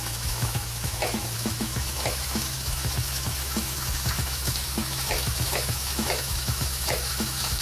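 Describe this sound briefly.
Lamb shoulder pieces sizzling steadily as they brown in hot oil in a pan, with a kitchen knife tapping sharply and irregularly on a cutting board as a red onion is sliced.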